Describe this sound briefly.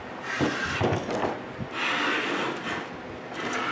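Metal microwave oven cabinet scraping and sliding across a wooden workbench in three short pushes as it is turned around.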